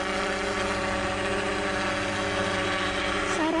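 Unmanned crop-spraying helicopter's engine and rotor running steadily at one unchanging pitch as it flies a spraying pass.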